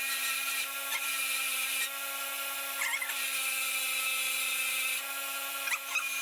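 Bench grinder's wire wheel running steadily, with the scratching hiss of a steel mower deck spindle part held against it to clean it. The scratching varies in strength as the part is moved on the wheel.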